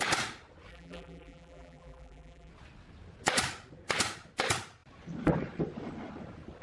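Pneumatic nail gun firing four times into wood: once near the start, then three sharp shots in quick succession about three and a half seconds in, each with a short hiss of air. A few duller wooden knocks follow near the end.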